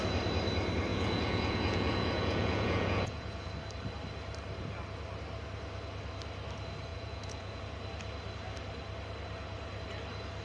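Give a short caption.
Diesel-electric locomotive (HGMU-30 class) engine running close by, loud and steady with a strong low hum.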